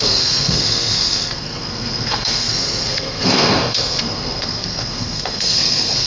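Rotary telephone dial being turned by hand and let go: a handful of sharp clicks and, about halfway through, a brief whir as the finger wheel spins back.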